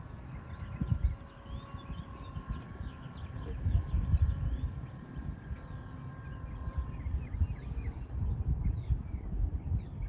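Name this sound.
gate opener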